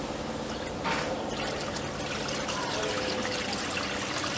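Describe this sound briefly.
Water trickling steadily from a hose into a homemade tarp-lined pool as it slowly begins to fill.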